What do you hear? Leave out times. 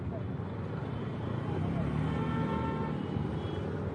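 Street traffic noise with steady engine and road sound.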